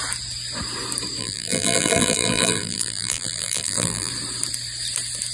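Chestnuts being roasted: scattered small clicks and crackles, with a brief scraping rustle about one and a half seconds in. A sharp click a little later is the loudest sound.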